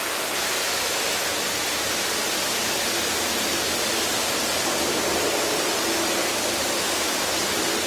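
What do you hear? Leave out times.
Media blaster nozzle hissing steadily as its abrasive stream strips paint off the steel sheet metal of a 1965 Chevy C-10 down to bare metal.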